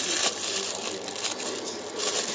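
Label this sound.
plastic bag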